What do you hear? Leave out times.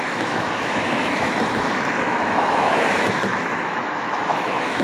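Street traffic, cars passing one after another in a steady rise and fall of road noise.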